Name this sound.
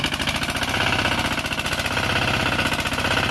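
tractor engine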